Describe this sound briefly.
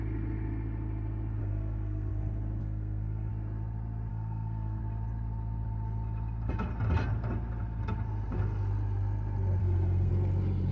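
Bobcat skid steer engine running steadily at a distance while the machine pushes snow and drives across the yard.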